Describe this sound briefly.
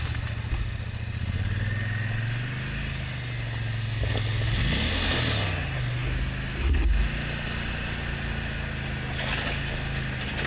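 ATV engine running steadily at low speed on a rough trail.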